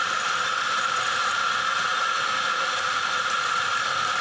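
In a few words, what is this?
coffee grinder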